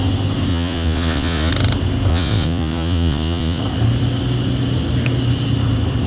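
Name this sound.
machine hum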